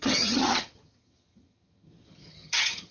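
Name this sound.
electric screwdriver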